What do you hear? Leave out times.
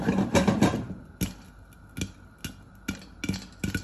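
Popcorn popping in a glass-lidded pan on the stove.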